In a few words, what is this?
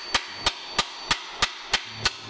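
hammer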